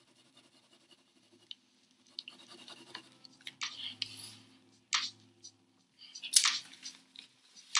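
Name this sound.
pen on paper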